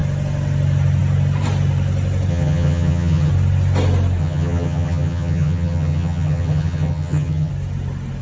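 A motor engine running steadily with a low hum, its pitch dropping a little about halfway through, with a couple of faint knocks over it.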